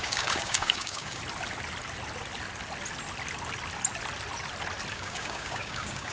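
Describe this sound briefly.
Shallow creek trickling steadily over stones.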